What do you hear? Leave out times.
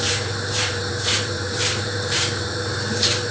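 Knife cutting curly lettuce finely.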